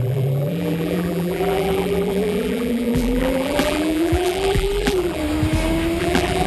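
Kawasaki ZX-7R's 750 cc inline-four engine accelerating hard, its pitch climbing steadily for about five seconds, dropping at an upshift, then climbing again and dropping at a second upshift near the end, over wind noise.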